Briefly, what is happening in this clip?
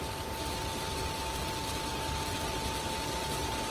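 Electric motor driving a belt-driven corn-puffing extruder, running steadily with a constant high whine over a hiss while puffed corn comes out in ropes.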